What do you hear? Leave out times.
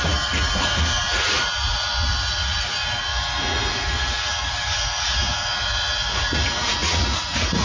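Electric hair clipper buzzing steadily.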